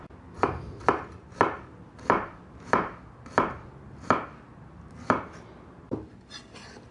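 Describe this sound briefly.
Kitchen knife chopping onion on a cutting board.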